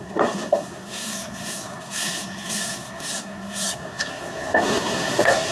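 Cloth rubbing wipe-on polyurethane finish onto a turned wooden bowl in a run of soft, repeated strokes. A few sharp metallic knocks and clinks, near the start and again about four and a half seconds in, come from the tin can of finish being handled and set down. A steady low hum runs underneath.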